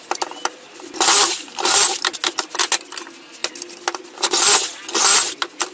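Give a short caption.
Cordless drill boring pocket holes through a plywood cabinet panel in a pocket-hole jig: short harsh bursts of drilling in pairs, about three pairs, with clicks and knocks of the jig and panel being handled between them, over a steady hum.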